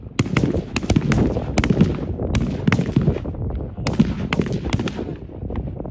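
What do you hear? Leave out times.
Military rifle fire on a shooting range: many sharp single shots in quick, irregular strings.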